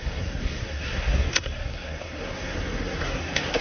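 Low, steady rumble of wind buffeting the microphone, with one sharp click about one and a half seconds in.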